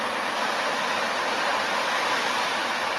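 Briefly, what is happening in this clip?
A fountain's tall water jet splashing down into a pond.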